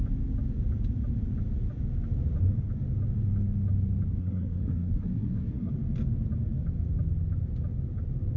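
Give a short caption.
Scania S520's V8 diesel engine running under load, hauling about 48 tonnes, heard from inside the cab as a deep steady rumble whose pitch drifts up and down as the revs change.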